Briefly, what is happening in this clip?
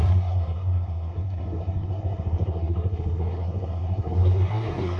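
A motor vehicle engine running steadily close by.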